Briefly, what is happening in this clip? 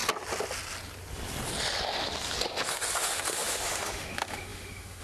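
Wood fire crackling and snapping.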